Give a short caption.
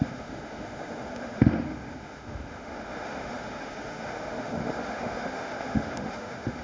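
Phantom Fireworks Radioactive Spark fountain burning with a steady rushing hiss of sparks and scattered crackles.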